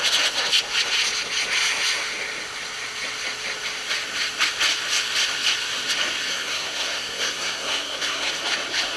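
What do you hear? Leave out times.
Pet blow dryer blowing air through its hose and nozzle onto a dog's wet coat.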